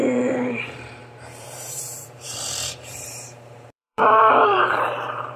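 A person voicing creature sounds for toy figures: a long, wavering vocal call at the start, breathy hissing noises around the middle, and a second loud vocal call about four seconds in that trails off.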